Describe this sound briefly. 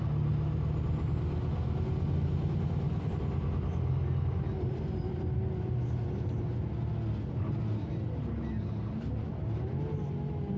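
Engine and drivetrain of a Karosa C955 Récréo intercity bus heard from inside the passenger cabin as the bus drives, its pitch rising and falling repeatedly as the bus speeds up and slows, over a steady low rumble.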